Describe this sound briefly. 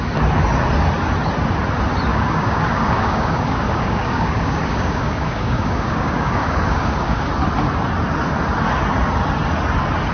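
Road traffic: a steady rush of passing cars that swells and fades as vehicles go by.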